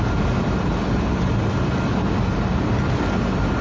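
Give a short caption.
Paper straw angle-cutting machine running steadily: a continuous mechanical whir with a low hum and faint high tones, unchanging throughout.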